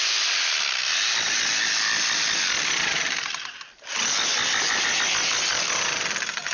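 Makita electric rotary hammer running with a chisel bit, hammering into stony ground. It stops for a moment about four seconds in, then starts again.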